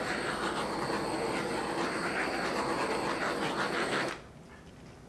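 A small electric blower switched on with a click, running with a steady rush for about five seconds, then cut off abruptly.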